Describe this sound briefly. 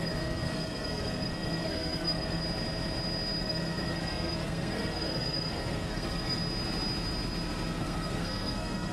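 Helicopter in flight heard from inside the cabin: a loud, steady drone of engine and rotor with a thin, high whine over it.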